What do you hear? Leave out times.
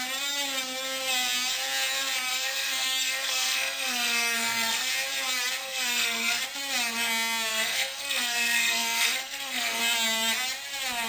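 Oscillating multi-tool with a plunge blade cutting a vertical line through a painted wood baseboard, running continuously with a loud buzz. Its pitch wavers and dips again and again as the blade bites into the wood under hand pressure.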